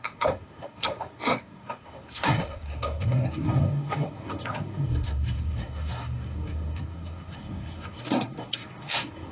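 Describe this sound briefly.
Irregular light clicks and taps of a bare copper ground wire and hand tools against a steel breaker panel as the wire is bent and fed into the bus bar.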